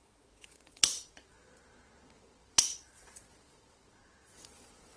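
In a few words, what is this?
knob cutter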